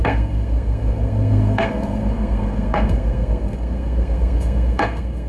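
Kitchen knife slicing through a block of tofu and knocking down onto a wooden cutting board, four sharp taps one to two seconds apart.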